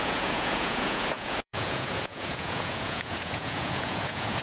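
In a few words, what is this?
stream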